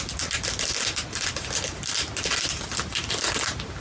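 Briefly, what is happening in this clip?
Clear plastic bag crinkling and rustling as it is handled and pulled at to open it. The crackling comes in bursts.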